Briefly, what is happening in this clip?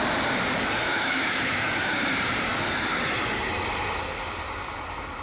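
Regional train of double-deck passenger coaches passing at speed, its wheels running on the rails.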